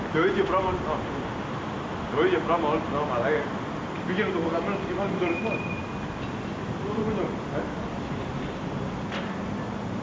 Recordings of the street at night from a 5th floor balcony. Mostly heard are a dog barking, a conversation between friends and the bell from a church.